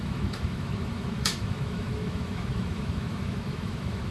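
Steady low running rumble inside a Queensland Rail SMU electric suburban train carriage in motion, with a faint click about half a second in and a sharp click about one and a half seconds in.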